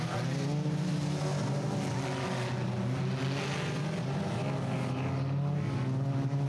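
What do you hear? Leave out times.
Several stock car engines racing on a dirt track, their pitch rising and falling as the cars rev through the bends and pass by, with many engines overlapping.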